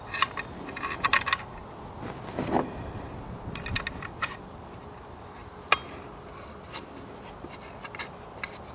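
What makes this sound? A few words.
hand tools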